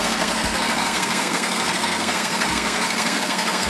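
Small motorboat's engine running steadily under way, a constant loud drone.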